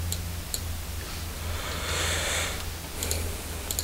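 Computer mouse clicks: a couple of sharp clicks near the start and a quick cluster near the end, over a steady low electrical hum. A short soft hiss comes about two seconds in.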